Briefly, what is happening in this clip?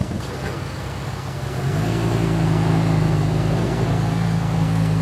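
Sports car engines driving slowly past one after another.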